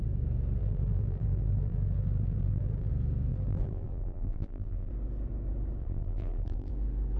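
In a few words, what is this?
boat engine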